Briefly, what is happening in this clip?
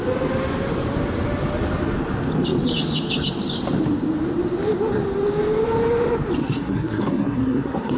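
Electric go-kart motor whining under a rumble of track noise, its pitch climbing as the kart speeds up and dropping back as it slows for corners, several times over.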